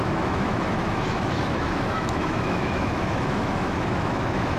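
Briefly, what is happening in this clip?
Steady road traffic noise, an even rumble and hiss at a constant level, with a few faint clicks.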